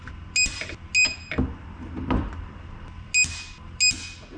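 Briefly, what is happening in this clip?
Battery-powered spot welder board firing on 21700 lithium-ion cells.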